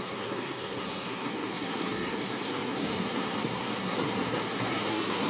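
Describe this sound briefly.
Ocean surf breaking and washing up the beach.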